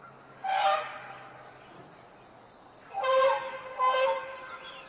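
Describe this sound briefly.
Asian elephants trumpeting.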